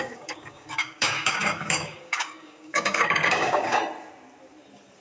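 Plates and dishes clattering and clinking as they are washed and stacked at a sink, in three bursts, dying down near the end.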